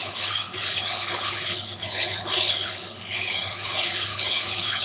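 Metal spatula stirring and scraping hot oil around a metal karahi: a scratchy swishing that rises and falls with each stroke and starts and stops abruptly with the stirring.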